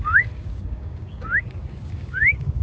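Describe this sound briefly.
A person whistling to call a stray dog over.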